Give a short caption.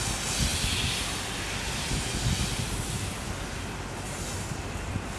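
Crepe batter hissing on a hot crepe griddle as it is ladled on and spread thin with a wooden spreader, over a steady low rumble.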